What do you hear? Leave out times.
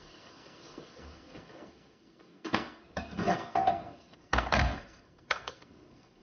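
Ceramic mugs and a kettle being handled and set down on a kitchen counter and wooden cutting board: scattered knocks and clinks.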